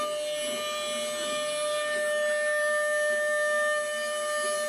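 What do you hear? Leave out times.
CNC router spindle running at a steady high whine while its fine tapered end mill carves a relief into wood, with a hiss of cutting over the tone.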